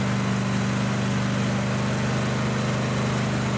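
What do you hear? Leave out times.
Kohler Pro 26 hp V-twin engine of a Craftsman lawn tractor idling steadily.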